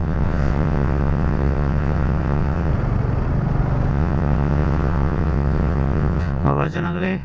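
Royal Enfield Meteor 350's single-cylinder engine running steadily under way, heard from the bike with a steady rush of wind and road noise over a low, even hum. A voice starts near the end.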